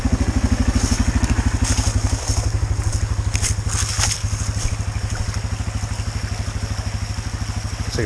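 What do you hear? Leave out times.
Yamaha ATV's single-cylinder four-stroke engine idling steadily with an even low putter.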